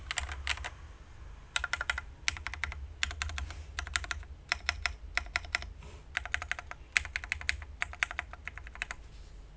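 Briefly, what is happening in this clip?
Keystrokes on a KMG TKL sandwich-mount mechanical keyboard with lubed, filmed Old BCP switches (old black housing, cream stem), a PC plate and Keykobo Sea of Clouds keycaps: clusters of quick key clacks and rapid runs of presses separated by short pauses.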